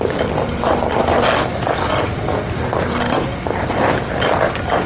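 Irregular crunching and scraping on an ice-crusted, snow-dusted surface: a quick, uneven series of short crisp scrapes and crunches.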